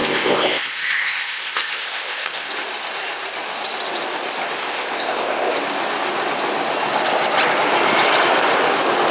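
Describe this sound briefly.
Narrowboat engine running steadily under way, a rhythmic mechanical chugging.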